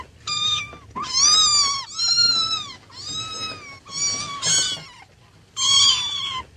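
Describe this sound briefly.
A cat meowing over and over.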